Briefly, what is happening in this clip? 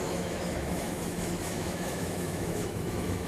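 Freight train's empty flatcars rolling past: a steady rumble and clatter of steel wheels on rail.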